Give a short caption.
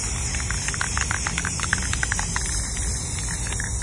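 Steady outdoor background noise: a high hiss and a low rumble.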